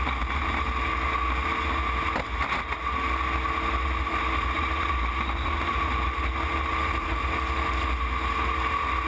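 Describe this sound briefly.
Racing jet boat's engine running steadily at racing speed, heard from inside the open cockpit with rushing wind and water.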